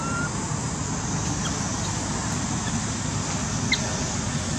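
Steady outdoor background noise with a low rumble, a faint short rising chirp near the start and a brief click about three and a half seconds in.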